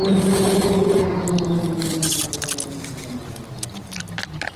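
Close-up eating sounds: mouth clicks and smacks as spicy noodles are eaten with chopsticks, the sharpest click about four and a half seconds in. Under them a steady low drone slowly drops in pitch and fades away.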